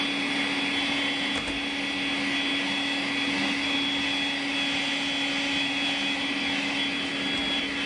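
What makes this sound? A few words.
vacuum cleaner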